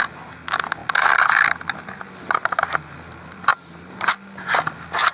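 Handling noise from a baby's hands grabbing a phone that is recording: irregular taps, clicks and rubbing right on the microphone, with a longer scuffing about a second in.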